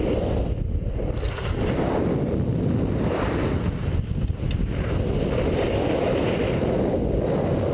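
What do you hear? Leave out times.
Alpine snowboard edge scraping and hissing through groomed snow during fast carving turns, mixed with wind rushing over a pole-mounted GoPro.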